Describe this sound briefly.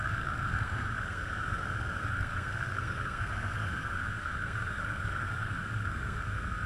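Paramotor engine and propeller running steadily in flight, a constant loud drone.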